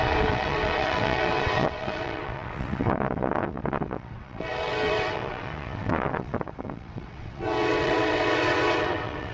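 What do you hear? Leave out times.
A GE C40-8W diesel freight locomotive sounding its horn in three blasts.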